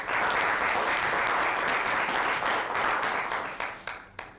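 Audience applauding, dense clapping that thins out about four seconds in and ends with a few last separate claps.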